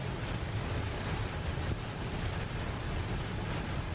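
Heavy rain hitting a moving car, heard inside the cabin together with tyre and road noise: a steady, loud rush.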